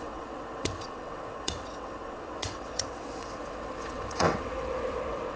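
Swiss Army knife scissors snipping a fingernail: a handful of short, sharp clicks a second or so apart, with a louder click about four seconds in.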